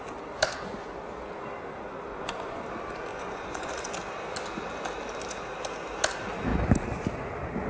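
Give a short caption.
Laptop keyboard typing: scattered key clicks over steady room noise.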